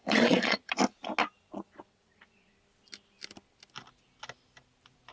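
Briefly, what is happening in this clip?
Short scraping and rubbing sounds, a few scattered bursts, as a wooden grip cheek is handled and marked out with a marker against a bayonet's metal hilt.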